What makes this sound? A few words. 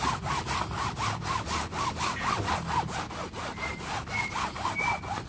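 scrubbing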